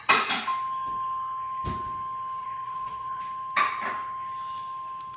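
NOAA Weather Radio 1050 Hz warning alarm tone, a steady single-pitch tone that starts about half a second in, heard through computer speakers from an online stream. A sharp knock comes just before the tone begins and another about three and a half seconds in.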